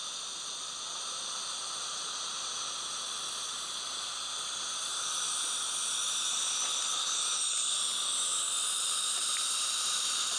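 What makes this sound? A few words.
hiss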